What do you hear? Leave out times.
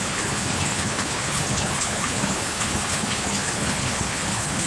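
Steady rain falling: an even hiss with scattered sharp drip ticks.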